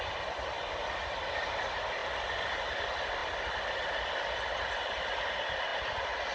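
Class 66 diesel freight locomotive, an EMD two-stroke V12, passing at a distance with a long train of empty flat wagons: a steady mix of engine and wagon running noise.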